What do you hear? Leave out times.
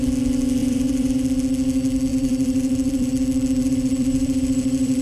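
A drone's electric motors and propellers humming steadily at one pitch while it hovers, with a faint high whine above, picked up by the drone's own camera.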